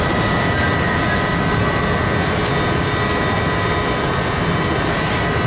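London Underground train's steady hum and whine, with several high tones held at one pitch.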